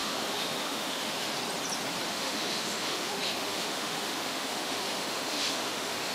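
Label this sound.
birds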